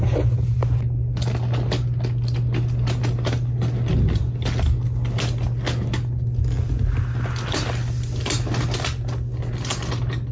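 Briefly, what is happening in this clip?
Irregular light clicks and clacks of wooden toy train track pieces being handled and fitted, and of a toy train and its cars knocking along the wooden track, over a steady low hum.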